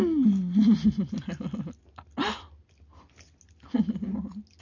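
A toddler laughing, a giggle that starts high, falls in pitch and breaks into quick short pulses, with a short vocal sound about four seconds in. Wet chewing noises come from a mouthful of soft dried persimmon.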